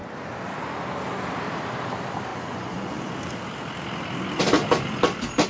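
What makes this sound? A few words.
traffic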